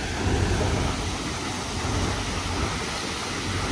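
Steady low rumble and rushing water on the open deck of a river cruise boat beside a weir: water pouring over the weir close alongside, under the run of the boat.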